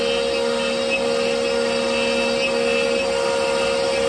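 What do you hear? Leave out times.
CNC router cutting maze channels into a wooden board.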